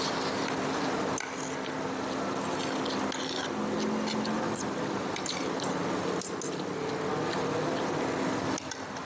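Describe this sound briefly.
Metal spoon and fork clinking and scraping on a plate now and then, over a steady mechanical hum.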